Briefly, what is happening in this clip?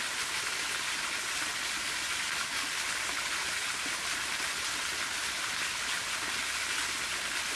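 Fountain jets splashing into a pond: a steady hiss of falling water.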